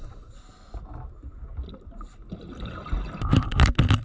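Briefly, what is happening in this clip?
Scuba diver breathing through a regulator underwater.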